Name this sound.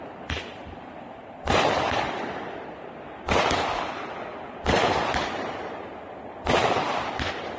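firework cake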